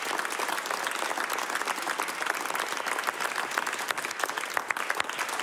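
Studio audience applauding: steady, dense clapping from many hands.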